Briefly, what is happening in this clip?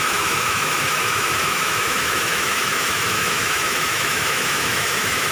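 Small waterfall, thin streams of water falling down a rock face: a steady, unbroken rush of falling and splashing water.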